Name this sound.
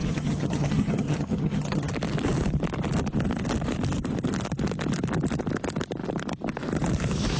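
plastic bag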